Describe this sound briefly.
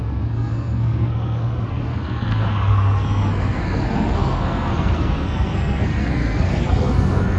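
Road traffic driving past, several cars and trucks one after another, each swelling and fading as it goes by, over a steady low rumble and some wind on the microphone.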